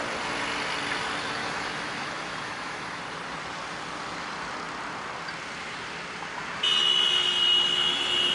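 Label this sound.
jet airliner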